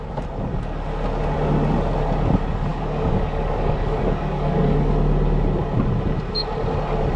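A sailboat's inboard engine running steadily under way, a low hum with a rushing noise over it.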